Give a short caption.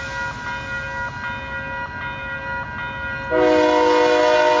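Canadian Pacific diesel locomotive air horn sounding three long blasts as the coal train approaches the grade crossing.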